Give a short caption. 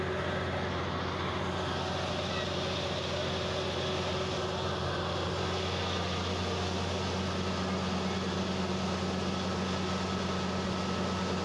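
Truck-mounted rotary drilling rig running steadily while it drills: a loud, even engine drone with a strong low hum.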